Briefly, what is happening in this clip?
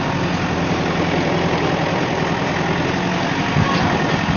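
Kubota tractor's diesel engine running steadily while the front loader is worked.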